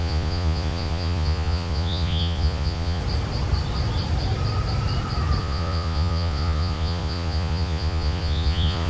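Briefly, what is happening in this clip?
An insect trilling steadily in a fast, even pulse.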